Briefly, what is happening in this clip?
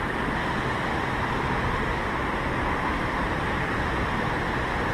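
Steady rush of whitewater churning in the river below a dam.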